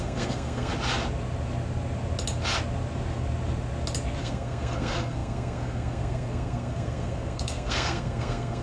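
A few scattered light clicks, some in quick pairs, with short soft swishing sounds in between, over a low steady hum.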